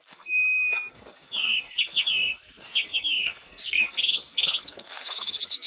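Birds singing: a held whistled note near the start, then repeated short chirps and fast trills.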